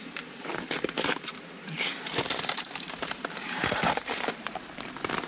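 Boots crunching and shuffling on snow-crusted ice: irregular crackles and crunches, loudest about two and three and a half seconds in.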